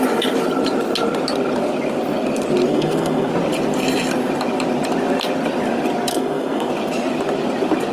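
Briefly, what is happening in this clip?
Steady running or bubbling water in a kitchen, with a few sharp clinks of utensils against a pan or dish.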